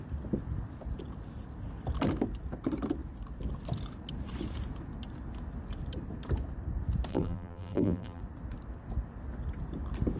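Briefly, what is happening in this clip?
Steady low wash of water and wind around a fishing kayak, with irregular clicks and knocks of fishing gear being handled as a fish is reeled in and brought aboard.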